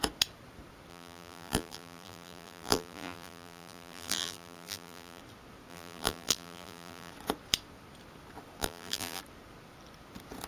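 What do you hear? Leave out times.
Craft knife blade cutting into a thin sheet of wood: a string of sharp, irregular clicks and a few short scratchy scrapes as the tip scores and nicks out small sections along the edge.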